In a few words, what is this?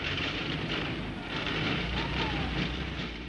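vehicle engine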